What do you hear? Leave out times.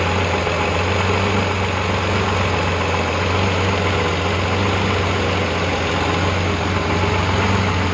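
Rebuilt Porsche 911 3.2 Carrera air-cooled flat-six idling steadily on a test stand at about 900 rpm.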